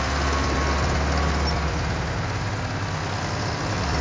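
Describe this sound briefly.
Old Volvo BM wheel loader's diesel engine running as it pushes snow into a pile with its front bucket, its note rising and easing off several times as it works, backs away and comes back.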